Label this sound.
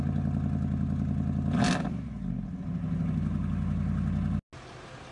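pickup engine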